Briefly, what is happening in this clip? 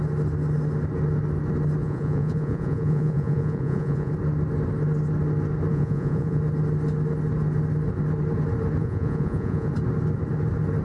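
Locomotive running along the line, heard from inside its cab: a steady, unchanging drone made of a low hum with a higher steady tone above it.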